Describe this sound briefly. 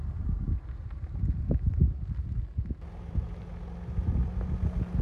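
Land Rover SUV engines working up a gravel hill track at low speed, with a steady engine note.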